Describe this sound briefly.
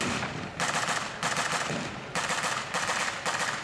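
Machine gun firing blanks in long rapid bursts.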